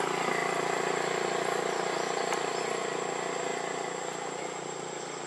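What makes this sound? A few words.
engine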